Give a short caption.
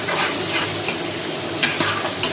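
Sliced onions and spice paste sizzling in hot oil in a pan while a spatula stirs them.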